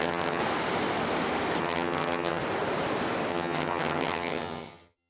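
Steady rush of a small river's flowing water, fading out about five seconds in.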